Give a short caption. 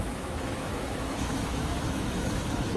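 Steady low rumbling background noise.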